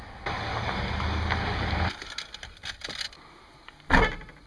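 Camera and microphone handling noise: rubbing and crackling for about a second and a half that stops abruptly, a few light clicks, then one loud thump about four seconds in.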